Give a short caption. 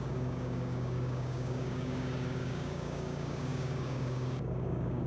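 Hustler Raptor SD zero-turn mower's engine running steadily while mowing, a constant loud drone with a strong low hum, heard from the operator's seat.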